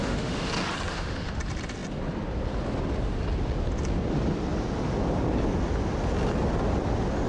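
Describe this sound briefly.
Wind buffeting the microphone during a fast ski descent.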